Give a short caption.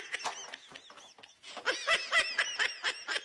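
A person laughing hard in a long, loud run of pulsing bursts.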